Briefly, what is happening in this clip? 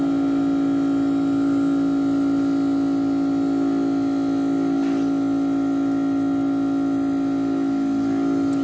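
Steady machine hum with a strong low drone and a stack of overtones, from the vacuum suction of an LCD glass separator machine holding the phone panel.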